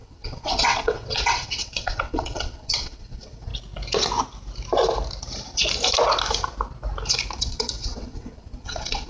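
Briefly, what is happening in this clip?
A cardboard box being opened and folded paper leaflets handled: irregular rustling and crinkling.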